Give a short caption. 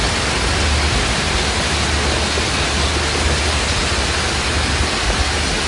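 Steady rain falling on dense leafy shrubs and trees, an even hiss with a low rumble underneath.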